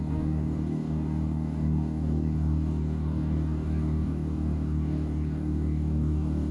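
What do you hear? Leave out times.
Outboard motor of an aluminium fishing boat running at a steady pitch while the boat is under way.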